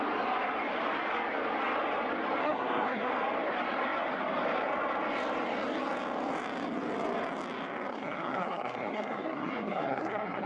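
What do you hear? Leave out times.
A Eurofighter Typhoon's twin EJ200 jet engines, loud and steady, as the fighter flies a display pass overhead.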